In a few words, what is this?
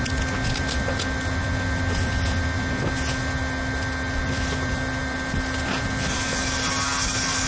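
plastic sheeting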